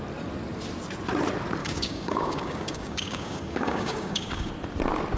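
Tennis ball struck by rackets and bouncing on a hard court during a point, a series of sharp pops about a second apart, with short sneaker squeaks on the court.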